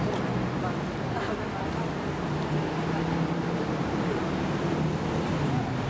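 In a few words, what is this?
machine hum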